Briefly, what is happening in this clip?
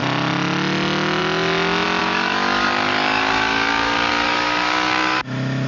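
Engines of a high-speed chase revving hard, their pitch sweeping up and down and changing abruptly at several edits, with tyre squeal.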